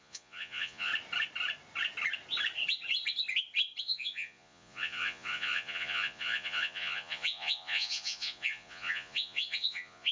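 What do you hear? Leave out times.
Young red-whiskered bulbul singing: short, bubbly chattering phrases one after another.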